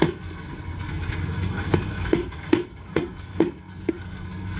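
A green plastic bug carrier being tipped and handled, giving about half a dozen sharp clicks, mostly between two and four seconds in, over a steady low mechanical hum.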